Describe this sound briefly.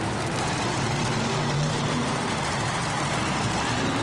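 Monster truck's supercharged V8 engine running and revving as the truck drives across the arena floor, its pitch rising and falling.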